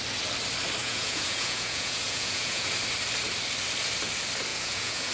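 Venison medallions sizzling steadily in clarified butter in a very hot sauté pan as they are turned with tongs.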